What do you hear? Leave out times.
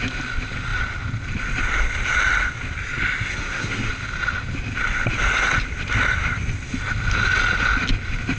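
Wind buffeting an action camera's microphone together with the steady hiss and scrape of snowboards carving through packed snow.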